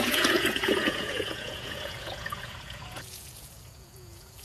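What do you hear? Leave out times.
Water pouring and splashing.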